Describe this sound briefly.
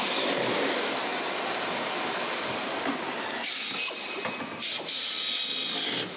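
Pneumatic tool on an air line running in several short bursts with a high hiss.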